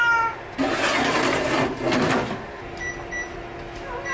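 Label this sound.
cat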